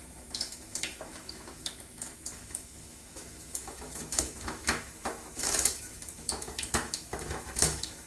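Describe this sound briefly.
Kitchen tap running onto a wet macaw and a stainless steel draining board, with irregular splashes, spatters and clicks on the steel.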